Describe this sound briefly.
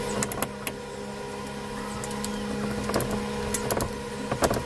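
Light clicks and knocks from hands working electrical wiring, scattered irregularly, over a steady hum.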